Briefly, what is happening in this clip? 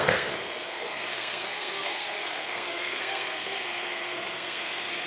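Blade Nano CP X micro RC helicopter's electric motor and rotor whining steadily in flight, the pitch wavering slightly as it hovers and moves.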